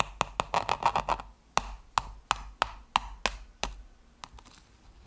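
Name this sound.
spoon tapping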